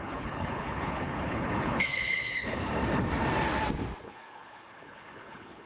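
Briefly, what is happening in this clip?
EP20 electric locomotive and its double-deck passenger train approaching and running past at speed.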